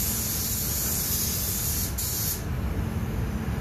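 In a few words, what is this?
spray gun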